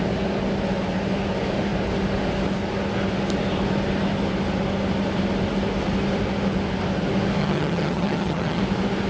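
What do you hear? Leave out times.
Steady interior noise of a Bombardier Flexity Outlook low-floor streetcar, heard from inside the passenger cabin: a constant low hum over an even rumble, unchanging throughout.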